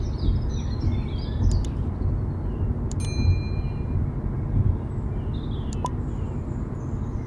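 Steady low rumble of road and engine noise from a car driving at speed, heard from inside the cabin. A click and a short, bright chime sound about three seconds in, from a subscribe-button overlay.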